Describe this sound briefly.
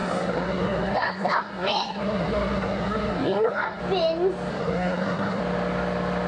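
A steady mechanical hum runs throughout.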